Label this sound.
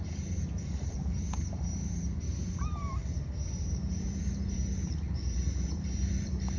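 chirping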